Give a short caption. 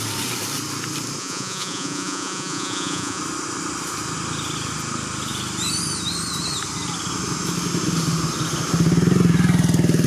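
An engine running steadily, its pitch shifting a few times.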